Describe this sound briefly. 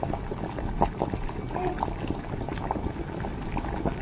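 Broth boiling in a divided stainless-steel hot pot: steady bubbling with many small pops.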